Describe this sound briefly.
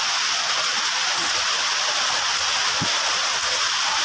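Steady rushing of water, an even hiss that does not let up, with one or two faint clicks.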